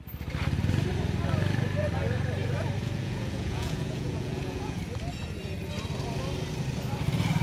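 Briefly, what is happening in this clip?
Street ambience: scattered voices of passers-by over a steady low rumble of road traffic.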